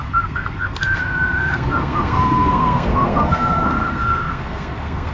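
A person whistling a short tune: a few quick notes, then longer held ones that dip lower and come back up, stopping about four and a half seconds in. A steady low rumble runs underneath.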